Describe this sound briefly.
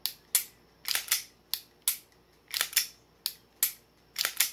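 Unloaded Glock 17 Gen 5 with a Timney Alpha trigger being function-tested: a run of sharp metallic clicks, often in quick pairs, as the slide is racked and the trigger is dry-fired and resets. The trigger's newly replaced reset spring is doing its job: it feels smooth and resets.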